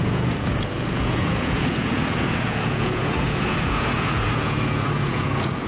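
Flat rice noodles sizzling in a wok over a gas flame: a steady, even hiss with a low rumble underneath.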